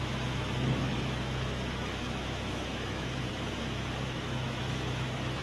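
Steady hiss of a dosa cooking on a hot tawa on the stove, with a steady low hum underneath.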